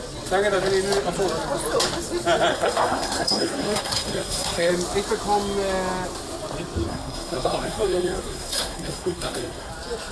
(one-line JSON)
{"title": "Imbisswagen, Markt Große Bergstraße. - Große Bergstraße/Möbelhaus Moorfleet", "date": "2009-10-31 13:00:00", "description": "Imbisswagen/Markt Große Bergstraße", "latitude": "53.55", "longitude": "9.94", "altitude": "28", "timezone": "Europe/Berlin"}